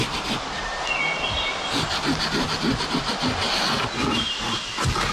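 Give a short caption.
Irregular scraping and rubbing strokes of a hand tool on wood.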